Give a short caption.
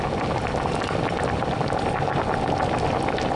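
Mutton yakhni (stock) with soaked basmati rice boiling in a large pot: steady bubbling with frequent small pops, the rice cooking in the stock.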